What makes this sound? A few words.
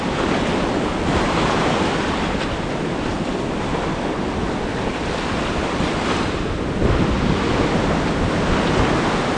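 ocean waves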